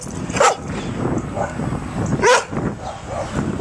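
A dog giving three short, sharp barks: two close together at the start and one more about two and a half seconds in.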